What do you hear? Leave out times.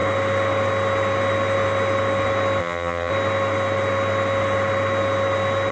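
Vacuum cleaner running continuously: an even rushing hiss of air with a steady motor whine over it, unchanging throughout.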